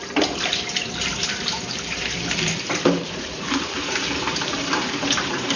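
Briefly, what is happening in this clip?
Water splashing into a bathroom washbasin as it is scrubbed and rinsed out, with a few knocks of items against the basin.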